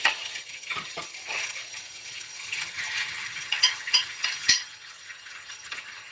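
Canned tuna sizzling in its own oil in a hot frying pan, stirred and scraped with a wooden spatula, with light knocks. Around three and a half seconds in, kimchi is tipped from a bowl into the pan, followed by a sharp knock a moment later.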